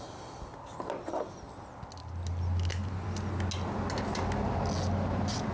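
Metal clicks and clinks of hand tools and the bracket being worked around the engine's vacuum pump bolts, with a steady low hum joining about two seconds in.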